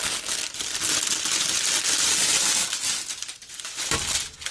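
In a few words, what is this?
plastic bag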